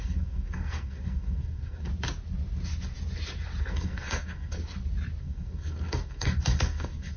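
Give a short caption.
Seam ripper cutting the thread stitches of a denim jeans hem: irregular small, sharp snaps and clicks as the threads are picked and cut.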